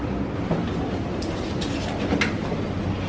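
A steady low rumble, with a short hiss from a hand trigger spray bottle near the end.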